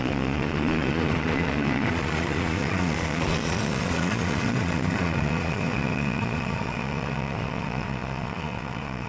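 Polish EN57 electric multiple unit pulling out of a station: the running noise of its wheels and carriages passes close by, then fades from about halfway through as the train draws away.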